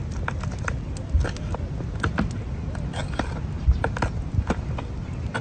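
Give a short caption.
Chef's knife slicing tomatoes on a wooden cutting board: irregular knocks of the blade against the board, some sharper than others, over a low steady rumble.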